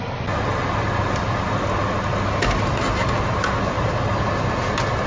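A steady rushing noise with a low hum, broken by a few sharp clicks of kitchen tongs against a foil roasting tray.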